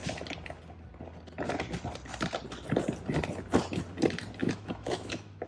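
Clear plastic bag crinkling and rustling as it is cut open with scissors and handled, in many quick, irregular crackles.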